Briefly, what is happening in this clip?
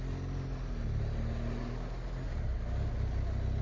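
BMW R1200GS boxer-twin motorcycle engine running steadily under way, with wind noise.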